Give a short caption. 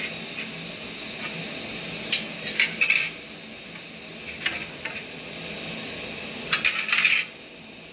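Steel tongs clinking and scraping against a steel plate and a red-hot steel rivet as the rivet is set in its hole, a scatter of sharp metallic clinks with two busier clusters, over a steady low hum.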